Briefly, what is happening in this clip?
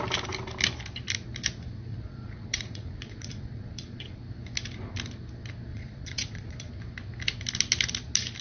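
Small, irregular clicks and taps of hard plastic as a plastic Transformers action figure is handled and a small clip-on machine gun accessory is fitted onto it.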